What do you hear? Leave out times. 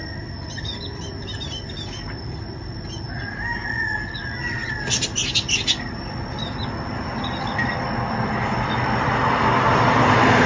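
Small birds chirping repeatedly over a steady thin high whine.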